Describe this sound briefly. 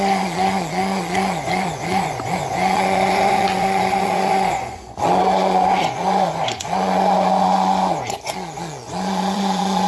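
Immersion (stick) blender motor running in a tall plastic beaker, emulsifying eggs and oil into homemade mayonnaise.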